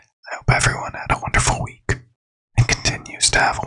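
Close-miked whispered speech from a man, with a brief pause about two seconds in.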